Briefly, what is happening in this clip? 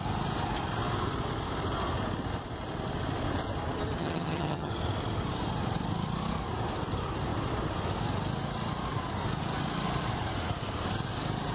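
A vehicle running steadily, with the buzz of a small engine over a constant low rumble.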